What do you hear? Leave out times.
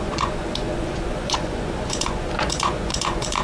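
Computer keyboard and mouse clicking: about a dozen short, sharp clicks at uneven intervals, as Shift is held and faces are clicked to select them.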